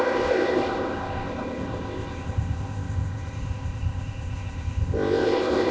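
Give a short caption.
An approaching diesel train's air horn, sounding several tones at once, blows a long blast and a short one close together.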